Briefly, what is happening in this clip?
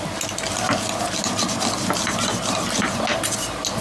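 A knife sawing through soft burger buns, a dry rasping scrape in several runs, with light knocks and rubbing of bread and a wooden press on a wooden table.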